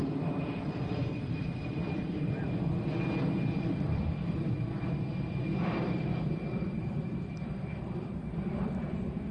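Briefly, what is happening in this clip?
Airbus A319 jet airliner climbing out overhead just after takeoff.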